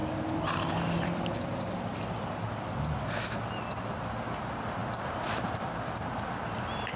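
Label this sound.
dog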